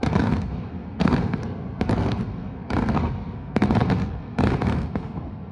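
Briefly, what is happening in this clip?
Daytime fireworks display.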